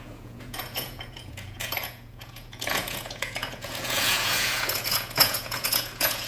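Small metal objects clinking and rattling together, with scattered clicks, densest around the middle and with a few sharper knocks near the end.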